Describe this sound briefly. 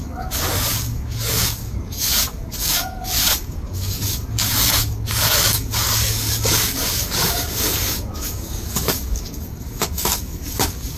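Dry straw and pulled weeds rustling and crackling as gloved hands scrape them up off a fabric-covered floor, in short irregular handfuls.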